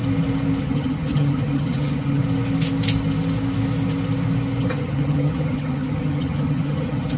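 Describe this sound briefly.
A steady low hum.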